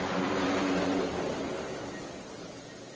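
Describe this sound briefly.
DJI Matrice 300 RTK quadcopter's propellers humming steadily as it hovers low and sets down.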